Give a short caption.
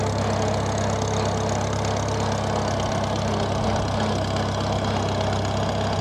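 1950 Farmall Cub's four-cylinder flathead engine idling steadily.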